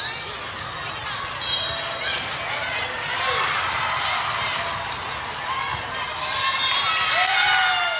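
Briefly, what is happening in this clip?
Busy volleyball tournament hall: many overlapping voices of players and spectators, short sneaker squeaks on the court floor and ball contacts during a rally.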